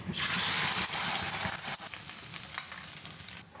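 Meat curry sizzling in an aluminium pot while a metal spoon stirs it: a steady hiss that starts just after the beginning and cuts off suddenly shortly before the end.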